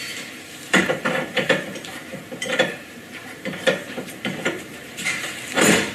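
Large steel adjustable wrench clinking and knocking against a Rotolock refrigeration service valve held in a metal vise as it is adjusted and fitted onto the valve's tightly seized stem, with a sharp metal clank about five and a half seconds in.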